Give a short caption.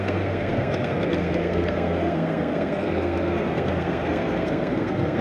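Large-scale model train running along the track, heard from on board one of its cars: a steady rolling rumble and rattle of the wheels and cars, with a faint low hum.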